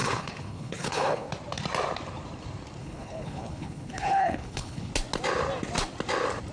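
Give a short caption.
Beaters calling out in short, repeated cries while driving pheasants out of cover.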